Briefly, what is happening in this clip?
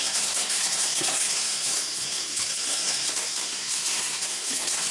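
Meccano marble machine running: glass marbles clinking and rattling along its steel Meccano tracks over the steady whirr of its geared drive.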